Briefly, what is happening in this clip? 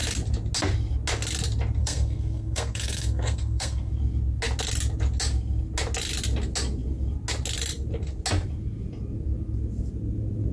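Socket ratchet clicking in a series of irregular strokes as it screws an oil filter adapter into an engine's oil filter housing.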